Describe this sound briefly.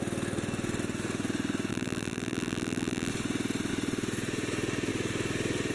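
1965 Wheel Horse 875 garden tractor's 8-horsepower engine running steadily while the tractor is driven on its hydrostatic transmission.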